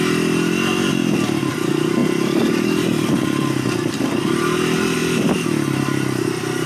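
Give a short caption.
Dirt bike engine running while being ridden on a trail, its pitch rising and falling again and again as the throttle is opened and closed.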